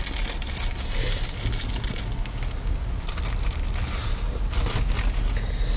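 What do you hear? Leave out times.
Food wrapping crinkling and rustling in irregular bursts, handled while food is shared and eaten, over a low steady rumble.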